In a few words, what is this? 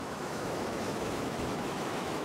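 surf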